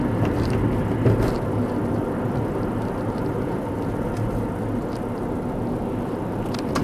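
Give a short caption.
Steady engine and tyre noise of a car driving, heard from inside the cabin.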